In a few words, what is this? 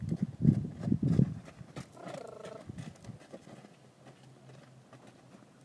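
horse hooves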